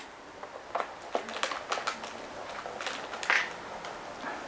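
A stiff paper plate crackling and crinkling as holes are poked through it near the rim and it is handled, with scattered small clicks and rustles.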